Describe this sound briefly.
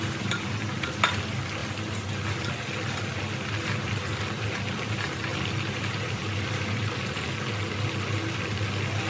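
Breadfruit chunks simmering in sugar syrup in a clay pot: a steady bubbling sizzle with scattered sharp pops.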